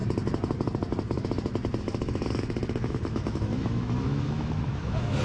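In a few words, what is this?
motorcycle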